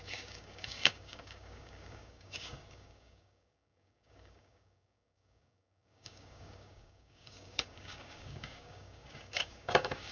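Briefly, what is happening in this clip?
Paper planner stickers being peeled off their backing sheet and pressed onto notebook pages: intermittent rustles and a few sharp clicks, broken by two pauses of near silence.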